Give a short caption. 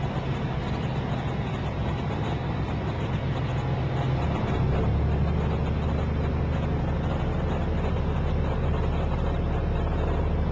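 Canal tour boat's engine running steadily as the boat cruises.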